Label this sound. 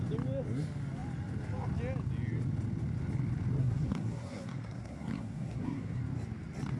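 dirt bikes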